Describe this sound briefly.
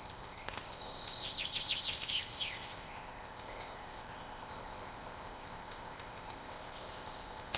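Woodland ambience.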